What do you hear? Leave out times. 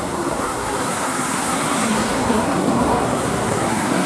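Road traffic crossing a level crossing: cars drive over the tracks one after another with engine and tyre noise.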